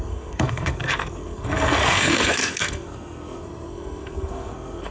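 Die-cast toy cars clinking and knocking: a few sharp metallic clicks just under a second in, then a short swell of rushing noise about two seconds in that ends in two more sharp clicks.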